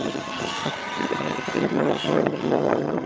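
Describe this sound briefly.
Nitro engine of an Outrage Velocity radio-controlled helicopter running hard in aerobatic flight, with the whoosh of its rotor blades. The engine pitch slides up and down and the sound swells and fades as the helicopter manoeuvres.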